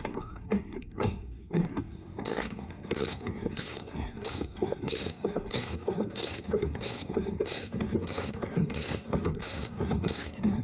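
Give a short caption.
Half-inch socket wrench ratcheting as it backs out the wheel bolt on a Honda self-propelled lawnmower.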